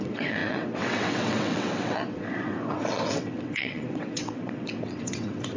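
A metal spoon clicking and scraping in a ceramic soup bowl as soup is scooped up, with a long breath about a second in. Near the end a spoonful of soup is sipped and eaten.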